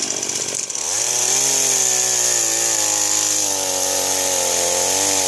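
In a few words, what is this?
chainsaw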